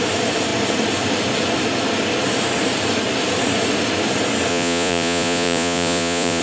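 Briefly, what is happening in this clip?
Spray booth extractor fan running steadily, with the hiss of an airbrush spraying at reduced air pressure in bursts that stop briefly a few times as the trigger is released.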